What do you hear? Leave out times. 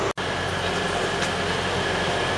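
A steady low hum from trains standing at a station platform, over general station bustle.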